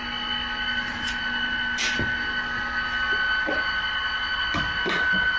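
Model railway layout: a steady high electric whine with about six sharp clicks scattered through it.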